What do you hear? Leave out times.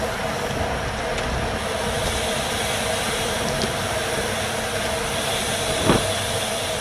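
Wind rush and tyre-on-road noise on a bicycle-mounted GoPro at racing speed, with a steady hum underneath.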